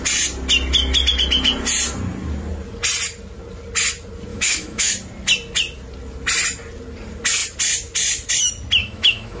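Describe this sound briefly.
Grey-cheeked bulbul (cucak jenggot) singing, with bursts of loud, sharp notes in quick series and a few short warbled notes between.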